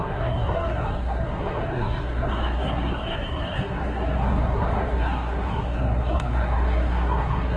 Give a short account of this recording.
government dispatched police to deal with students, Protest, University students gathered to protest the government, Occupied Executive Yuan, Riot police in violent protests expelled students, All people with a strong jet of water rushed, Riot police used tear gas to attack people and students